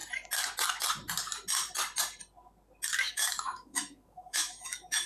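Small metal spoon scraping and tapping against a glass bowl, scooping thick gel out of it: a quick run of short scrapes and clicks, a brief pause about two seconds in, then more.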